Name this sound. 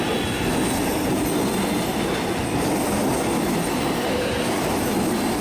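electric train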